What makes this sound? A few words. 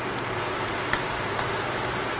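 computer keyboard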